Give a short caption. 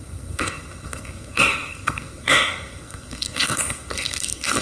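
Sticky clicking and crackling as a soft rubber elephant toy is handled over slime.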